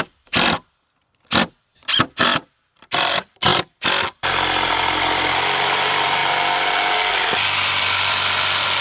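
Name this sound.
power tools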